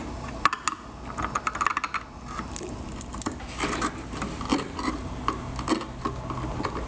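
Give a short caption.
Ryobi 40 V battery pack's plastic housing being handled and pried open with a screwdriver: irregular clicks, knocks and scrapes of plastic and metal, with a few sharper knocks against the bench.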